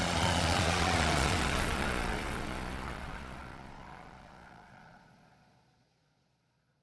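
Biplane's piston engine and propeller running, with heavy wind rush, and a tone falling in pitch a second or two in. The sound fades away to near silence by the end.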